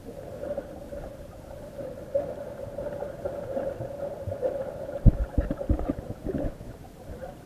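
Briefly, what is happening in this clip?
Muffled underwater sound picked up by an action camera in a waterproof housing: a faint steady hum.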